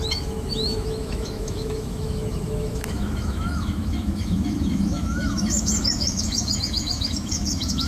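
Several small wild birds chirping and calling over a steady low background noise, with a rapid high twittering in the second half. A single sharp click comes about three seconds in.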